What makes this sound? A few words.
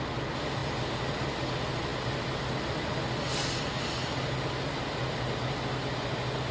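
diesel railcar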